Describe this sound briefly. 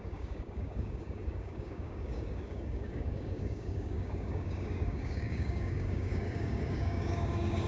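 Freight train passing close by, boxcars rolling over the rails with a steady rumble of wheels.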